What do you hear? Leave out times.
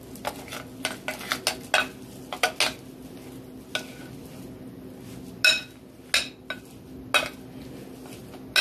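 Metal spoon stirring a thick cream cheese, cheddar and bacon filling in a ceramic bowl, knocking and scraping against the bowl in irregular clinks.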